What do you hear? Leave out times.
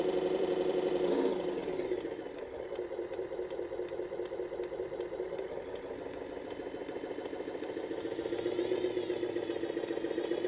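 Truck engine sound for a miniature RC Hino 500 truck driving off.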